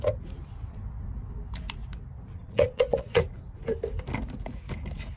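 Plastic clicks and knocks as a handheld pump sprayer's head is fitted and screwed onto its bottle, with a quick run of four sharp knocks about three seconds in.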